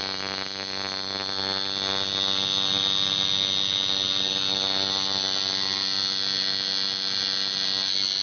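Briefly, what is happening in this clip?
Coil tattoo machine buzzing steadily while it inks a tattoo outline into the skin of a forearm.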